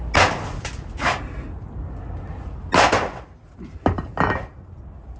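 Heavy metal ingot mould banged down and tipped to knock out a freshly cast copper ingot: a run of sharp metal knocks and clanks, about seven in all, the loudest a little past halfway.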